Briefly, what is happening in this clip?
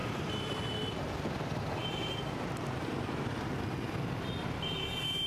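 Dense street traffic, mostly small motorcycles and scooters, passing close by in a steady stream of engine hum and tyre noise.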